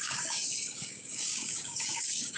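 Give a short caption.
Shallow water splashing and dripping as a fine-mesh fishing net is lifted and shaken in it: irregular small splashes.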